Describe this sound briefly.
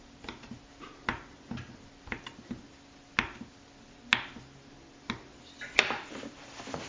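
Kitchen knife cutting a log of soft biscuit dough on a wooden cutting board.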